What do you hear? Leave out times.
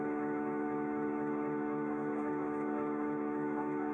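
Steady engine drone inside an Airbus A321 cabin during the climb after takeoff: a constant hum of several steady tones over a rushing background.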